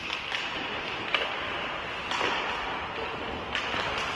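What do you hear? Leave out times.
Ice hockey play: skate blades scraping and carving on the ice, with sharp clicks and knocks of sticks hitting the puck and the ice, scattered irregularly.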